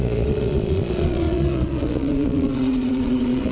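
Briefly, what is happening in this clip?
Racing sport bike engine at full load, with wind rush over the fairing.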